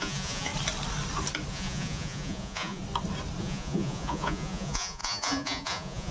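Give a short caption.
Steel spoon stirring and scraping mashed boiled potatoes through hot spiced oil in a stainless-steel kadhai, with a low sizzle underneath and scattered clinks of the spoon on the pan.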